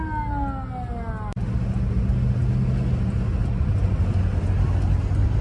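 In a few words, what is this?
police car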